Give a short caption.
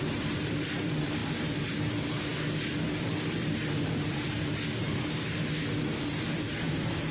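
Steady machine noise with a low hum from a motor-driven rotating drum chickpea roaster running with its burner lit.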